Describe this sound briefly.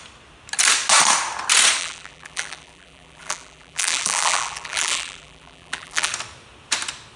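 Plastic clicks and clacks of a LEGO brick rifle being worked by hand: shells pressed into its magazine and the action cycled. The clicks come irregularly, with a few louder clattering bursts.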